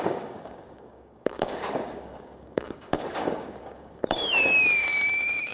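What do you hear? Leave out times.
Brothers Pyrotechnics Copper Devils 200-gram firework cake firing its shots.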